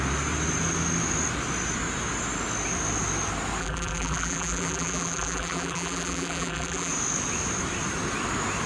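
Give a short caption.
Steady, high-pitched chorus of insects that pulses slightly, over a low background rumble.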